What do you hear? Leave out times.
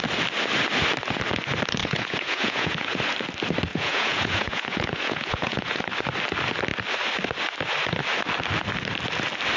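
Typhoon rain and wind.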